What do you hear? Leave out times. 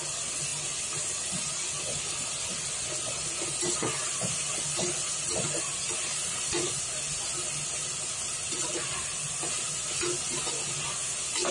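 Hot oil sizzling in a pressure cooker as soaked kidney beans and ginger-garlic paste are fried, with a perforated metal spatula scraping and knocking against the pot as it stirs.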